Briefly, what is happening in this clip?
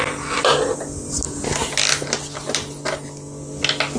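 Scattered light clicks and taps of a ratchet and long socket extension working on engine bolts, metal on metal, irregular rather than a steady ratcheting rhythm.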